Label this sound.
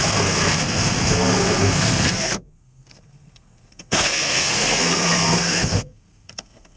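power tool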